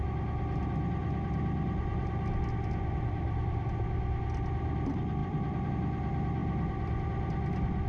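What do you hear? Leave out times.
Tow truck engine idling steadily during a winch recovery, with a constant whine riding over the low running sound.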